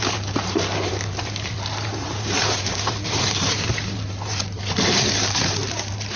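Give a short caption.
Clear plastic stretch wrap on a parcel crinkling and tearing as it is pulled open by hand, in irregular bursts.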